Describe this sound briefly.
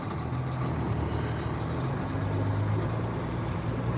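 Heavy truck's diesel engine heard from inside the cab while driving slowly on snow, running steadily with its pitch rising and falling several times as the throttle changes.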